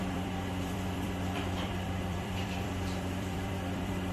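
A steady low machine hum that holds the same pitch throughout.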